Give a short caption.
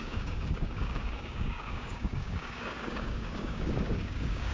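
Wind buffeting an action-camera microphone on a mountain bike riding downhill, over the rushing noise of tyres on a dirt trail, with scattered small clicks and rattles from the bike.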